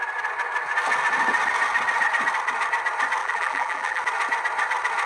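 Diesel engine sound of an Alco S1 switcher played through the small speaker of an ESU LokSound Select Micro decoder in an HO-scale model, a steady rhythmic chugging. Its pitch and loudness step up slightly about a second in.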